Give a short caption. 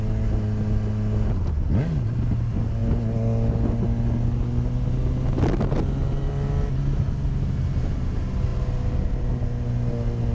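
Motorcycle engine running at freeway speed with wind noise, its pitch stepping and gliding up and down as the throttle is opened and eased off while lane splitting.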